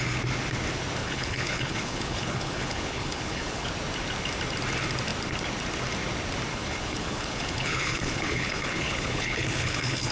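Small waves lapping and splashing against breakwater rocks, with a few light clicks from the fishing rod and spinning reel near the start and a louder stretch of water and handling noise about two-thirds of the way through.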